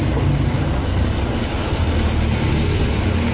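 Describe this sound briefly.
Handheld kitchen blowtorch flame running steadily, browning and charring the grated quick-melt cheese on top of a pasta bake.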